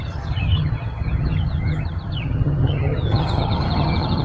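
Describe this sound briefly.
Small songbirds singing.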